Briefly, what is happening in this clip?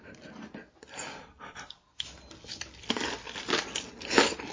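Close-miked eating sounds: two people chewing kimchi-wrapped instant noodles, crisp crunches of the napa cabbage kimchi among wet, irregular chewing.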